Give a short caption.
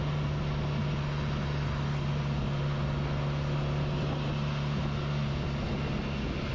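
A vehicle engine running steadily under way, with a constant rushing noise.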